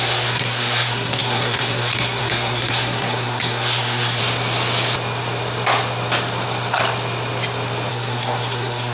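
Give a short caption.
Kitchen scissors snipping through a whole fish's fins and flesh, heard as scattered sharp snips and clicks, with some scraping work on the fish early on. A steady low hum runs underneath.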